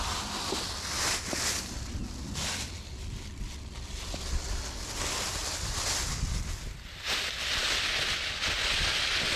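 Thin plastic bag rustling and crinkling as it is handled, busiest in the second half, over a low wind rumble on the microphone.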